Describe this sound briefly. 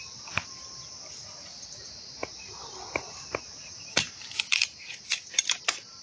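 Knife being batoned through small sticks on a log stump to split kindling.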